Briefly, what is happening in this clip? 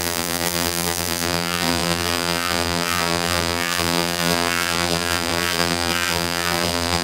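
Paintbrush stroking varnish onto rough wooden blocks.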